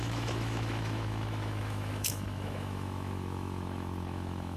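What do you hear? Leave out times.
Motorcycle engine running at a steady speed while riding.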